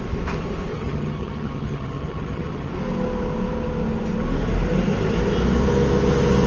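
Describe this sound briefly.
Mitsubishi FD50NT 5-ton diesel forklift's engine running at low revs, its speed rising and falling as the forklift creeps down steel loading ramps.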